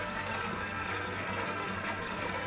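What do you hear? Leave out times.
Myford Super 7B lathe running with the power cross feed engaged: a steady rattling whirr from its gear train driving the leadscrew and cross slide.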